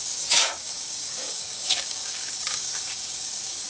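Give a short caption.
Insects calling steadily in a high buzz.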